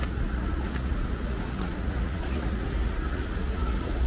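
City street ambience: a steady low rumble of road traffic, with a few faint clicks and people's voices in the background.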